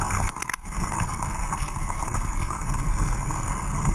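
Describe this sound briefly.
Mountain bike riding fast down a muddy dirt singletrack: wind rumbling on the microphone over the steady rattle and rumble of the bike on the rough trail.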